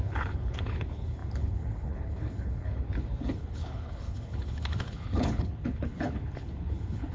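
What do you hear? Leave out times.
Scattered knocks and clicks from a van's front seat being fitted back in by hand.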